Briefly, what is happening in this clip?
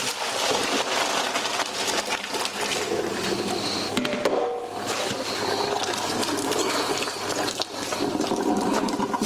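Hot pasta water poured from a big pot into a colander in the kitchen sink.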